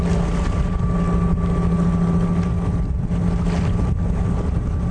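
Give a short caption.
Steady motor drone holding one pitch, over wind buffeting the microphone.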